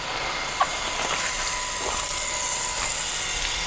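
Small 0.5 HP electric water pump running steadily with a thin, even whine, switched on by its automatic pressure controller because the garden hose is open. Over it is a steady hiss of water spraying from the hose, with a couple of faint clicks.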